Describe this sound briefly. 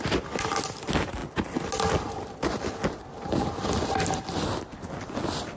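Boots crunching in snow and dead wood cracking and snapping as logs and branches are grabbed and pushed by hand, with an uneven run of sharp cracks.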